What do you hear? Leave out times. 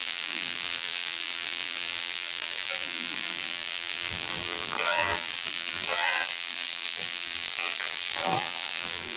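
Fried rice and udon noodles sizzling on the flat plate of a Severin KG 2397 electric teppanyaki grill, a steady high hiss. Spatulas tap and scrape on the grill plate throughout.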